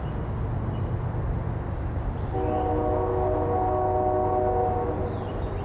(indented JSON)
{
  "title": "Route 66 Times Beach, Eureka, Missouri, USA - Route 66 Times Beach",
  "date": "2020-09-13 15:12:00",
  "description": "Route 66 State Park is a recreational area at the site of the Times Beach ghost town. Times Beach was abandoned by its residents in the 1980s after it was discovered to be contaminated by the hazardous chemical dioxin that had been sprayed on its dirt streets in waste oil to keep the dust down. The ground was incinerated and it was taken off the Superfund hazardous site list. The area was then made into a park commemorating historical U.S. Route 66 that passed by the town. Recording was made in a forested area of the park but there was still a continuous traffic drone from nearby Interstate Highway 44. A train passes and sounds its horn at 2:02.",
  "latitude": "38.51",
  "longitude": "-90.61",
  "altitude": "141",
  "timezone": "America/Chicago"
}